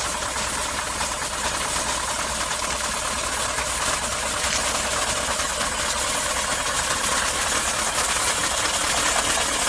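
Heavy trucks' engines running as they draw closer: a steady hiss of noise over a low hum, slowly growing louder.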